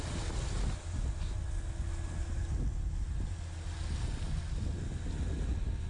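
Wind rumbling on the microphone over small waves washing against breakwater rocks, with the steady drone of a motorized fishing boat's engine running offshore.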